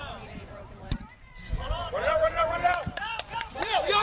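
Players' voices calling out across an open kickball field, drawn-out shouts from about halfway through. A single sharp knock about a second in.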